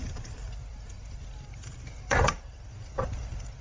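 Mostly faint room hum, broken by one short knock about two and a half seconds in and a softer tap a second later: handling noise from hands and tools on the opened laptop's heatsink.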